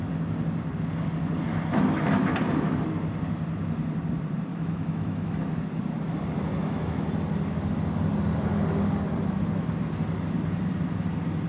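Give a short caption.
Demolition excavator's Isuzu six-cylinder diesel and hydraulics running steadily with a constant hum while the machine slews and works its long demolition arm.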